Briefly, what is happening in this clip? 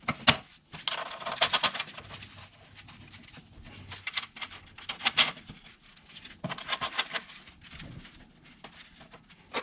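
Irregular clicks and knocks of metal parts and tools being handled on a workbench.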